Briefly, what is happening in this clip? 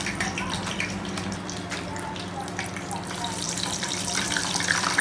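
Kitchen tap running at a sink, with small clicks and clatter, over a steady low hum.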